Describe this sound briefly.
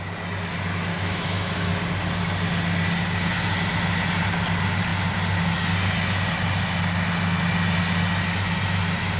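Fendt 718 Vario tractor's six-cylinder diesel engine running steadily under load while pulling a front-mounted rotary cultivator and an eight-furrow plough through the soil, with a steady high whine over the engine.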